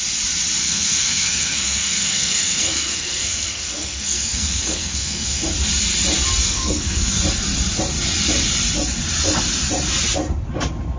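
Corris Railway No. 7, a Kerr Stuart 'Tattoo' class narrow-gauge steam tank locomotive, pulling away with a train: a loud, steady hiss of steam over a run of slow, even exhaust beats. The hiss cuts off suddenly near the end, leaving the beats and sharp clicks from the wheels on the track.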